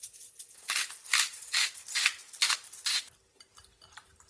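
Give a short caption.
Raw chicken wing prep.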